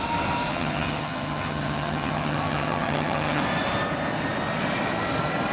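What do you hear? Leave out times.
Eurocopter EC135 helicopter running on the ground.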